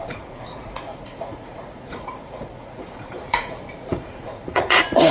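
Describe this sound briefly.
Forks clinking and scraping on ceramic dinner plates in scattered light clicks.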